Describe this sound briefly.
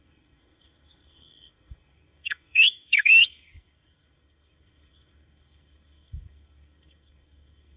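A songbird singing.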